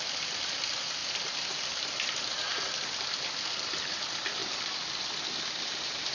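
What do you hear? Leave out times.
Heavy rain falling steadily on roofs and trees.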